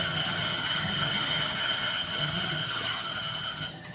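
A high-voltage boost module (a 4 V to "400 kV" step-up coil) running on a lithium cell, giving a steady high-pitched whine of several tones from its oscillator and transformer. It cuts off just before the end.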